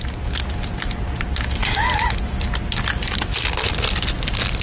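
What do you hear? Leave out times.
Crinkling and crackling of a plastic soft-bait bag being pulled and worked at as it resists being torn open, with many scattered sharp clicks.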